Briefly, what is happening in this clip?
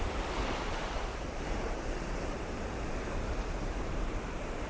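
Gulf of Mexico surf washing onto the beach in repeated swells.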